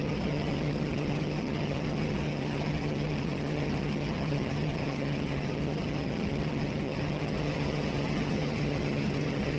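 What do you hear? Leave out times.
Steady low engine rumble under a constant rushing wash of water and wind, from vessels under way on the river.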